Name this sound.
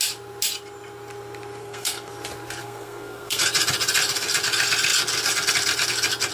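knife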